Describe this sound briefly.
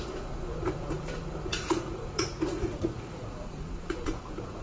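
Clicks and light metallic knocks from a stainless steel Scarlett electric kettle being handled and set on its power base.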